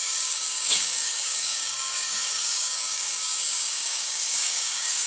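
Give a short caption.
Steady, high-pitched hissing whir of workshop machinery.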